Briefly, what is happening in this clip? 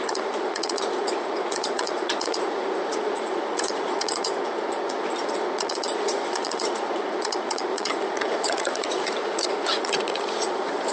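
Computer keyboard typing: quick irregular bursts of key clicks with short pauses between them.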